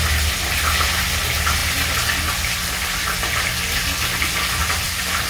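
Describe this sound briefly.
Breaded fish frying in hot oil in a pan: a steady sizzle with light crackling.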